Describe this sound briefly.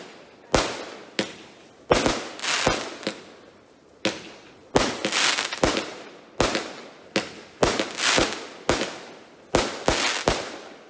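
Consumer (F2) fireworks being fired.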